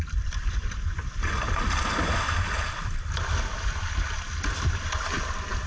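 Water lapping and splashing around a small outrigger boat on calm sea: a steady hiss with a few sharp slaps, over a constant low rumble.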